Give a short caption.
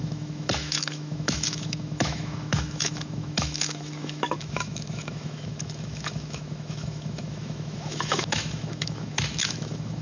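Small campfire of freshly split kindling burning, crackling with sharp, irregular pops.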